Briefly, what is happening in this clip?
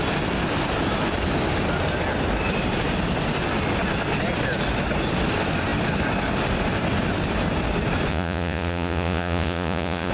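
Enclosed autorack freight cars rolling past close by: a steady, unbroken rumble of steel wheels on the rails.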